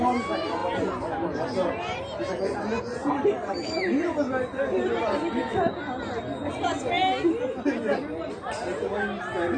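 Many voices chattering over one another, with a few higher-pitched calls rising above the talk.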